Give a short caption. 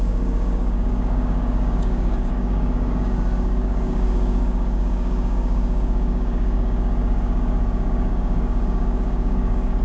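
Kubota KX033-4 mini excavator's three-cylinder diesel engine running steadily at working speed while the hydraulic boom and bucket pull brush, heard from the operator's seat.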